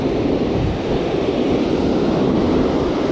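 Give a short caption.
Ocean surf breaking and washing on a beach in a steady, loud rush, with wind buffeting the microphone.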